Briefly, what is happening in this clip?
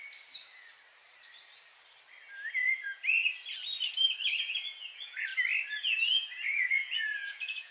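Small birds chirping and twittering in quick, short calls that come in busy clusters with brief lulls, over a steady faint hiss.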